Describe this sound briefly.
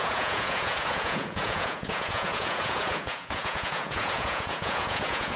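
A long string of firecrackers going off on the ground in a rapid, continuous run of sharp bangs.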